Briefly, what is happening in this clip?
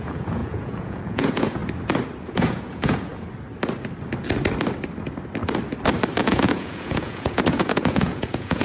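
Aerial fireworks shells bursting in quick succession, a steady string of sharp bangs.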